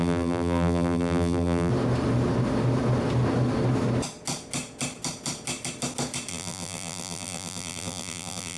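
A steady mechanical hum with a pulsing low drone. About three and a half seconds in, it gives way to a run of sharp clicks that start slowly and speed up into a fast rattle.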